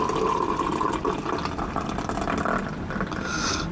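Beer poured from an aluminium can into a glass, a steady gurgling fill that tails off with a short hiss near the end.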